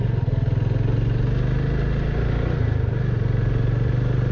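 Motorcycle engine running steadily while the bike rides along a road, heard from on the bike, with a brief dip in the engine note a little past halfway.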